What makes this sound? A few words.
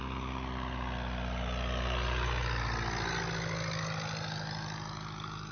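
airplane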